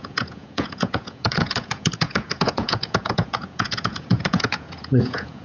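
Typing on a computer keyboard: a single keystroke about half a second in, then a quick run of key clicks, roughly five or six a second, that stops shortly before the end.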